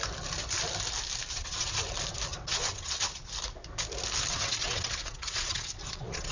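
Aluminium foil crinkling and crackling as hands turn over and fold a foil packet, in quick irregular crackles.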